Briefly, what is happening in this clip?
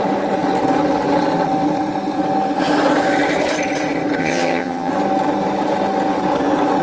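Benchtop drill press running with a steady motor hum, its bit boring into a wooden board in several short bursts of rasping cutting noise.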